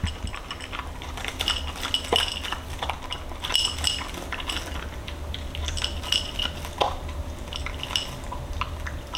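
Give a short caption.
Shetland sheepdog eating from a metal food bowl: food and muzzle knock against the bowl in many short, irregular clinks, each with a brief metallic ring.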